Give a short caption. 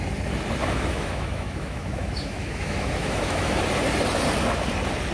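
Small waves washing onto a sandy beach.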